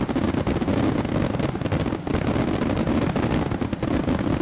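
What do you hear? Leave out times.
Fireworks barrage: a dense, unbroken rapid fire of bursts and bangs, loud and without a pause.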